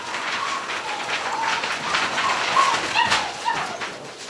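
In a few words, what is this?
puppies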